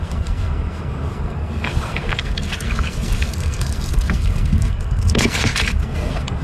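Low rumble of wind on the microphone, with small clicks of gear being handled and a brief clatter about five and a half seconds in as a long-handled tool is pulled from the ice hole and laid down on the ice.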